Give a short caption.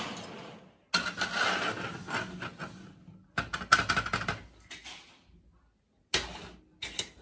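Small plastic toy pieces clicking and clattering as they are handled and set down on a hard table, with several stretches of rustling.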